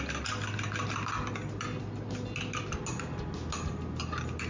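A metal utensil beating a liquid egg mixture in a small glass bowl, with rapid clinks and scrapes against the glass that thin out in the middle.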